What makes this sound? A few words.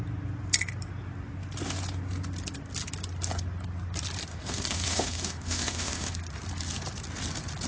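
plastic bag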